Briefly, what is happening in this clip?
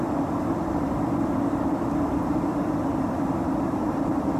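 Steady drone inside a jet airliner's cabin during descent, heard from a window seat at the front of the cabin, with a strong low hum and no change or events.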